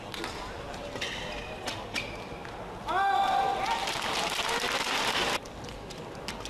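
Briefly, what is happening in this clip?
Badminton rally: sharp racket strikes on the shuttlecock.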